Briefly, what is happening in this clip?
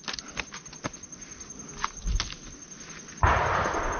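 Footsteps through dry leaves and brush.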